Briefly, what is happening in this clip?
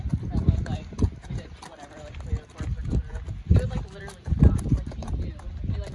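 Horse walking on packed dirt, its hooves thudding at a walk, among low voices.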